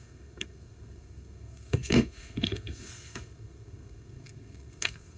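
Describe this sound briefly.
Small acrylic beads and metal spacers clicking against each other and the work surface as they are handled and threaded.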